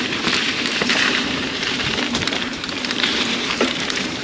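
Mountain bike riding fast down a dirt singletrack: a steady crunch and hiss of the tyres rolling over gravelly dirt, with frequent clicks and rattles from the bike over bumps and rocks.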